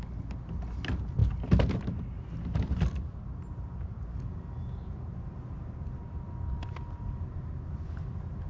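A cluster of knocks, scrapes and rustling between about one and three seconds in, as a hooked largemouth bass is landed and handled in a kayak, over a steady low rumble.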